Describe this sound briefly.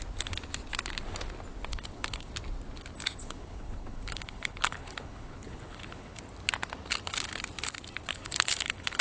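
Crinkling, tearing and scraping of a packet being handled, over many small sharp crackles and clicks of a campfire.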